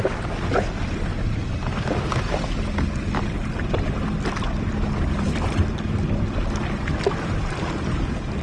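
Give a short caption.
Jet ski engine running steadily at low trolling speed, with water slapping against the hull in scattered short splashes and some wind on the microphone.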